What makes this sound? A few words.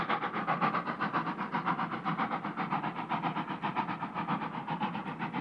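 steam locomotive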